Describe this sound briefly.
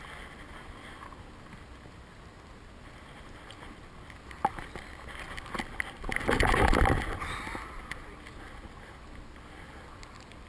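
Camera scuffing against a knit wool hat.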